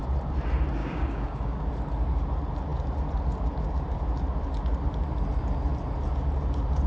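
Siberian husky puppy lapping yogurt from a small cup, a run of quick wet licking ticks, over the steady low rumble of a car cabin.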